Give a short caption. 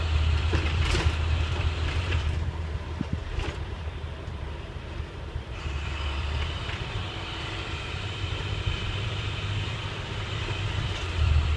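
Cab noise of a diesel school bus under way.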